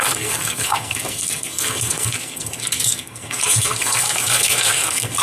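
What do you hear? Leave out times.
Rice and chana dal being washed by hand in a steel bowl of water.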